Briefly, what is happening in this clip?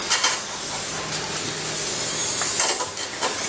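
Nuts being run onto bolts and tightened with spanners and a ratchet spanner: irregular small metal clicks, clinks and scrapes over a steady hiss.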